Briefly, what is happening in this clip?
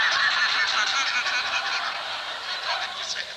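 An audience laughing. The laughter dies down.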